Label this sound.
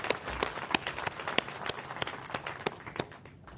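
applause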